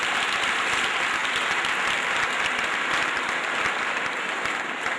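Audience clapping steadily after a children's stage dance, easing off near the end.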